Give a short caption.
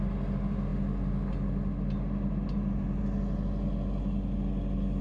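Diesel engine of an ACE AX-124 backhoe loader running steadily while its backhoe digs.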